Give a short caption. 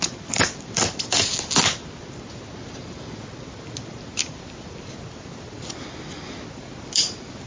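Clear plastic shrink wrap being torn and peeled off a small cardboard earbuds box, crinkling. A few scattered taps and clicks come first.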